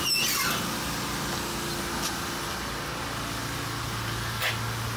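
A metal storage compartment door on a bucket truck's utility body swings open with a short squeak that slides down in pitch. Two light clicks follow, with a steady low hum underneath.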